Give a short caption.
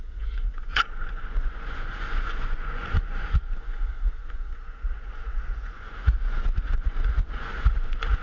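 Skis scraping and chattering over packed, bumpy snow during a run, with wind buffeting the action camera's microphone as a heavy rumble.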